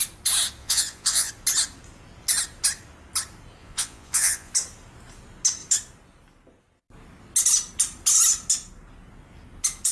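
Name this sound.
hamster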